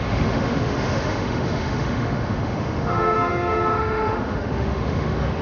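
Road traffic noise with a steady low engine rumble, cutting in suddenly just after the start; about three seconds in, a vehicle horn sounds for over a second.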